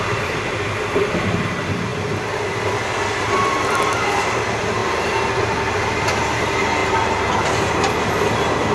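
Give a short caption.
Long stainless-steel passenger train rolling past at speed: a steady rumble of carriage wheels on the rails, with faint clicking over rail joints.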